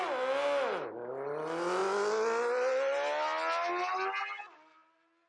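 An engine revving: two quick blips of the throttle, then a long, steadily rising rev as it pulls away, fading out about four and a half seconds in.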